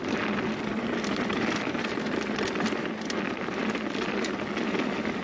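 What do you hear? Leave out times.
Mountain bike riding over a dry dirt trail: a steady rush of tyre and trail noise, broken by frequent sharp clicks and rattles as the bike goes over bumps.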